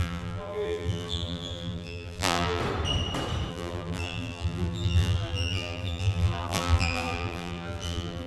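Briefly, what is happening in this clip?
Badminton doubles rally on a wooden indoor court: several sharp racket strikes on the shuttlecock among footfalls and many short high-pitched shoe squeaks, echoing in a large hall.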